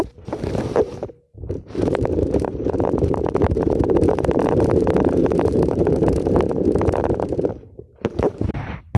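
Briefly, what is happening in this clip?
Loud, low rumbling noise from a phone's microphone being handled and jostled.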